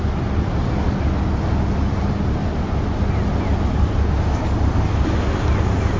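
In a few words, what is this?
ship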